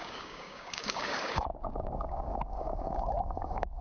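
Water sloshing at the surface, then, about one and a half seconds in, the sound turns muffled: a steady low rumble with scattered clicks as the camera goes underwater.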